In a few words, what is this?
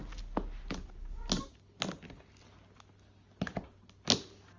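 slime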